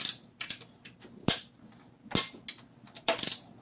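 Ratchet wrench clicking as cylinder head bolts on a Mini Cooper 1.6 N16 engine are turned in the 90-degree angle-torque stage after being torqued to 22. The clicks are sharp and irregularly spaced, with a quick run of them about three and a half seconds in.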